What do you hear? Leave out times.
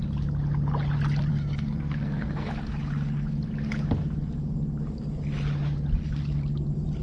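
Kayak paddle blades dipping and splashing into calm water, stroke after stroke, with water trickling off the blades.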